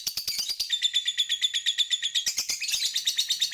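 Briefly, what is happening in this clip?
Lovebird calling: sharp single chirps.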